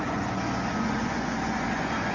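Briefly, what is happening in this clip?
Shantui SD16 crawler bulldozer's diesel engine running under load as it pushes soil.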